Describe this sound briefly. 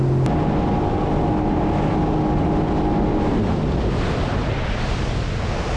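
Sea-Doo Fish Pro Trophy jet ski pulling away and running at speed.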